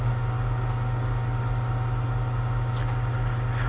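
Steady low hum with a few faint computer clicks, about two to three seconds in, as the on-screen image is zoomed.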